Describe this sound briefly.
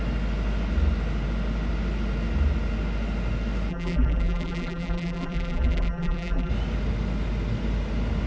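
An old truck's engine running steadily.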